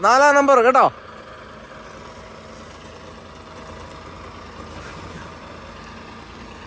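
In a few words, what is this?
truck engine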